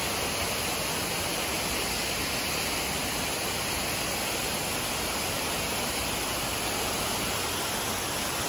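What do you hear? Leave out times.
Fast-flowing creek rushing over rocky riffles: a steady, even rush of water.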